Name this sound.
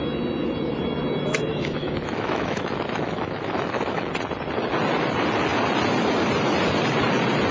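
wind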